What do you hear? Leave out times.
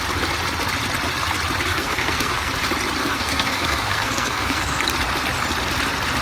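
Water trickling steadily into a garden goldfish pond.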